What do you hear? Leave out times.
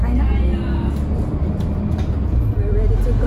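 Steady low rumble of a city bus's engine and running gear heard from inside the moving bus, with voices talking over it.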